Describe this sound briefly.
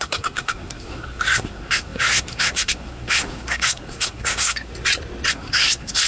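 Green papaya being shredded by hand.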